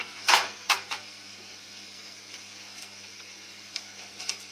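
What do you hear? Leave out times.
Metal clinks and clatter of steel common rail injectors and fittings being handled and set down on a metal test bench.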